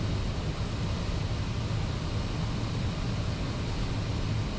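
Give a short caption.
Airbus A320 cockpit noise in flight: a steady, low rushing of airflow and engine drone, even throughout with no distinct events.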